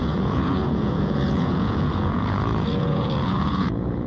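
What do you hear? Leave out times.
Yamaha YFZ450R race quads' single-cylinder four-stroke engines revving hard, pitch rising and falling as the riders accelerate and shift through the track.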